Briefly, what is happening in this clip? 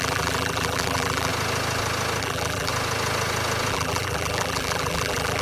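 Land Rover Discovery Sport engine idling steadily, heard from close by under the open bonnet.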